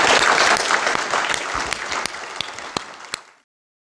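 Audience applauding, the clapping thinning out and fading until the sound cuts off about three and a half seconds in.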